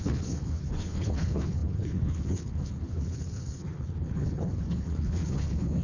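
Tram in motion, heard from inside the passenger car: a steady low rumble of wheels on rails and running gear, with scattered brief clicks and rattles.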